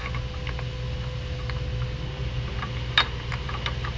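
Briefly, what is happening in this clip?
Light metallic clicks and taps of a CPU cooler's metal mounting bracket being fed through between the heatsink and its base plate.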